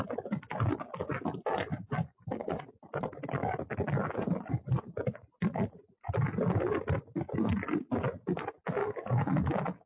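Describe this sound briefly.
Loud, choppy crackling interference on a video-call audio line, from a participant's unmuted microphone, breaking up with several short dropouts.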